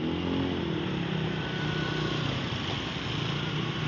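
Several motor scooters pulling away together, their engines revving up in pitch about half a second in, then running on steadily as they ride off.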